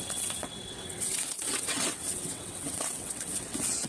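Packing tape being ripped off a cardboard carton and the cardboard flaps pulled open, with plastic packaging rustling inside: a handful of short, scratchy rips and rustles.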